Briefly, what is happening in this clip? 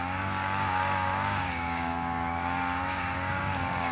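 Backpack brush cutter's two-stroke engine running at high revs while its blade cuts tall grass.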